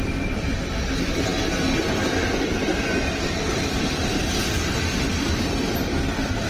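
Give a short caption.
CSX freight train rolling past: a steady, loud rumble of wheels and cars on the rails, with some clickety-clack.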